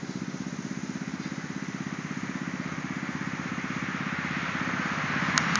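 Go-kart engine running steadily out of sight, growing louder over the last couple of seconds. A few sharp clicks near the end, the last one the loudest.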